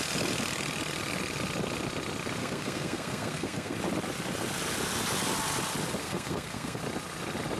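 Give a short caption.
Motorbike engines running steadily at road speed, mixed with heavy wind and road noise on a microphone moving along with the bikes; the wind swells a few times.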